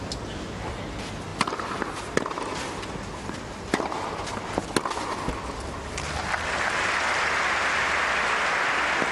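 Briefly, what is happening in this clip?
Tennis ball struck by rackets in a short rally on a clay court.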